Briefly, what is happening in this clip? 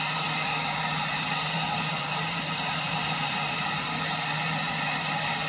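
Small propane stove burner on a 1 lb propane cylinder running on a high flame with a steady roaring hiss as it heats a small pot of water not yet boiling.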